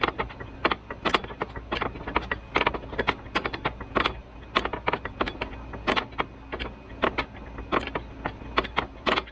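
Wrench working loose the hydraulic hose fitting on a forklift lift cylinder: a steady run of short, sharp, irregular clicks, about three a second.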